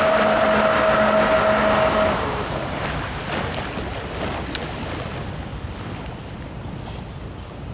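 Electric jet surfboard passing at speed: the steady whine of its jet drive over the hiss of water spray. The whine stops about two and a half seconds in, leaving a hiss that fades away.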